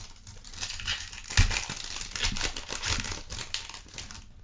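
Foil trading card pack torn open by hand, the wrapper crinkling and ripping for about four seconds, loudest about one and a half seconds in.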